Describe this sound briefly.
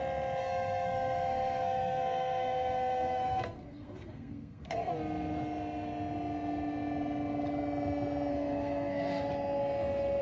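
Battery-powered electric motor driving the hydraulic pump of an auger-flight forming press, running with a steady whining hum whose pitch sags slightly as it works.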